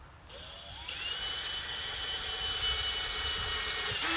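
Power drill spinning up with a rising whine about half a second in, then running steadily as it bores a hole through the car's battery cover. It stops abruptly shortly before the end.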